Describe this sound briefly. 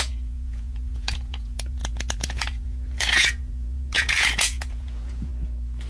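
A Springfield Armory 1911 pistol fitted with a weapon light being handled unloaded: scattered small metallic clicks and rattles.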